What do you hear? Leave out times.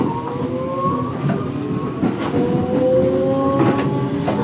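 R160 subway car's traction motors whining and rising in pitch as the train accelerates, in two stepped climbs. Several sharp knocks from the car and wheels run over it.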